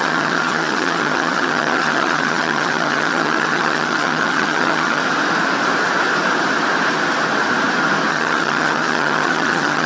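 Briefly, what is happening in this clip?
Steady rain falling on garden leaves and grass, an even hiss that holds constant.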